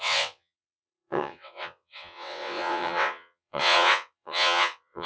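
Small plastic squeegee scraping over wet static-cling window film in a series of strokes, one longer stroke about two seconds in, pressing the water out from under the film against the glass.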